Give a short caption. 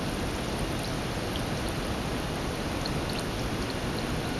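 Carbonated bath ball fizzing as it dissolves in a glass of water: a steady faint hiss with scattered tiny pops of bursting bubbles.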